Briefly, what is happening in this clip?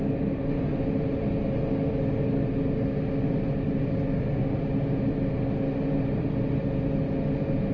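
Snowplow vehicle's engine running steadily.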